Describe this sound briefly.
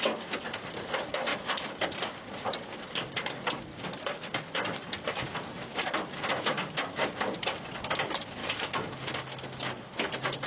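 Heavy rain pattering hard on a surface close to the microphone, a dense, continuous patter of drops.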